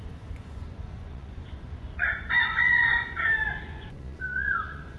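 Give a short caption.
Chickens calling.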